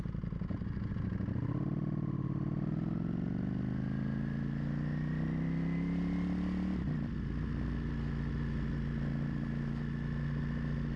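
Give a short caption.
Ducati Panigale V4S's 1103 cc V4 engine under way.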